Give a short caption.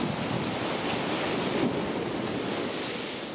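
Surf washing against a rocky shore, with wind buffeting the microphone.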